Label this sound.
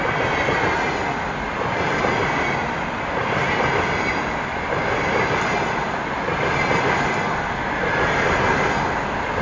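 passenger train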